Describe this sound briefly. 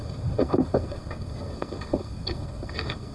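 Scattered small plastic clicks and knocks as the air cleaner box lid is wiggled and its clips fastened.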